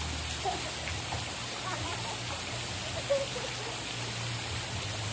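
Steady rushing water noise with faint, distant voices, and one brief louder sound a little past halfway.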